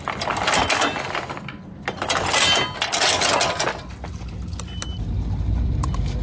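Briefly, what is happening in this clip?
Anchor chain being hauled in by hand.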